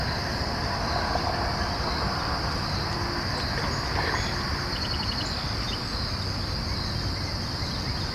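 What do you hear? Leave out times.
Insect chorus: a steady, high-pitched trill that pulses evenly throughout, over a low background rumble.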